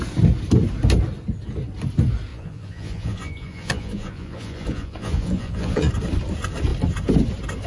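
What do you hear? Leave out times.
Irregular knocks, clicks and scuffs as a hand works a copper pipe into a plumbing fitting.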